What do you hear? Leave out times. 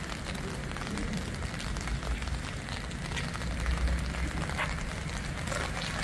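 Light rain falling on wet paving, with scattered footsteps and a low rumble underneath.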